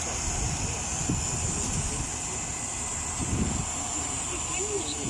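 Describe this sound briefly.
Outdoor ambience.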